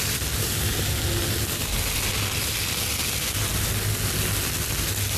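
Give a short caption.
Seasoned, oiled chicken breast pieces sizzling on the hot ribbed plate of an electric contact grill.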